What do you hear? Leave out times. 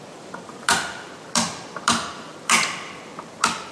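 Sharp plastic clicks as the buttons of wall-switch panels are pressed one after another, switching lamps on and off. About two dozen clicks come in small groups, each with a brief fading ring.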